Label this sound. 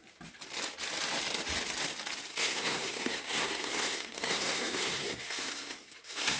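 plastic bag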